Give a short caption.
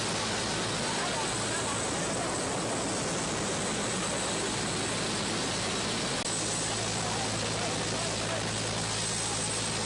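Turbine police helicopter running on the ground.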